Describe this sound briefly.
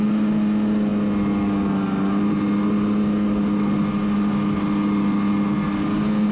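Polaris Pro RMK 800 snowmobile's two-stroke twin engine running steadily under way.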